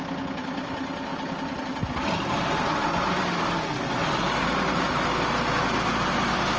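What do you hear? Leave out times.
Ljungbytruck LT12 heavy forklift's diesel engine running as the truck drives on gravel, its speed rising and falling.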